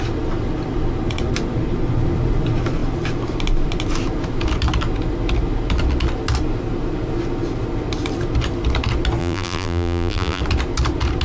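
Typing on a computer keyboard: irregular runs of key clicks, thickest in the last few seconds, over a steady low room hum.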